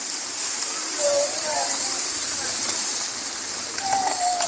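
Steady hiss of rain falling on a village lane, with faint distant voices of people calling out in the rain about a second in and again near the end.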